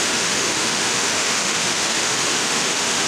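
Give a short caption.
Small river waterfall pouring over rocks into a pool: a steady, unbroken rush of falling water.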